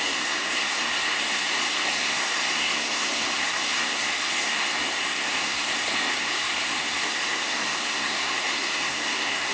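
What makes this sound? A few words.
steam hiss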